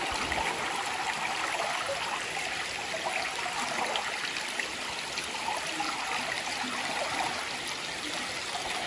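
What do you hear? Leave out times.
Shallow woodland river flowing steadily over a stony bed.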